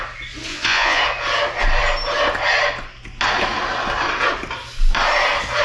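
A spoon scraping and stirring through a pot of thickening maja blanca (coconut corn pudding), in repeated rasping strokes with a few sharp knocks against the pot.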